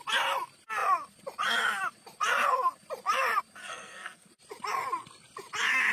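Toddler crying in a run of short wails, about one a second with brief gaps between; the longest and strongest comes about six seconds in.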